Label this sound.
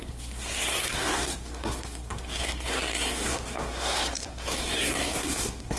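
scissors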